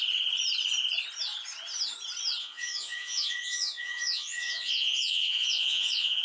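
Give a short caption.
Canary singing: a continuous stream of rapid, high, repeated chirping notes.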